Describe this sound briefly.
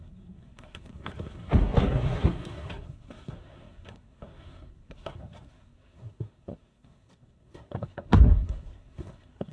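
Knocks, thuds and rattles of gear being handled in the back of a pickup truck and of the wooden hatch on a camper extension being opened.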